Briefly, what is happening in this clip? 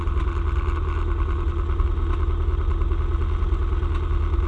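Cessna 172M's four-cylinder Lycoming engine running steadily at low taxi power, heard from inside the cockpit.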